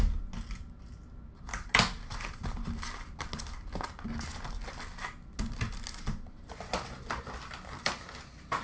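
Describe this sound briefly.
Cardboard trading-card hobby boxes being handled and opened: plastic wrapping crinkling and tearing, with irregular light knocks and clicks.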